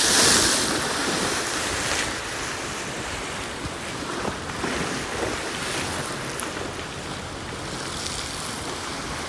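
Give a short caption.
Lake Erie waves washing against a concrete seawall, with a steady wash of water broken by several louder splashes as bigger waves hit the wall. Wind buffets the microphone with a low rumble underneath.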